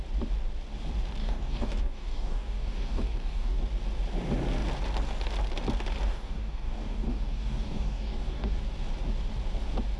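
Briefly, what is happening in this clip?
Inside a car driving through heavy rain: a steady low rumble of road and wind noise, with raindrops ticking irregularly on the windshield.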